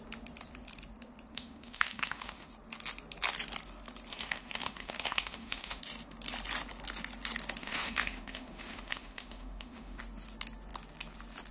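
Foil Pokémon booster pack wrapper being crinkled and torn open by hand: irregular crackling of the foil, thinning out near the end.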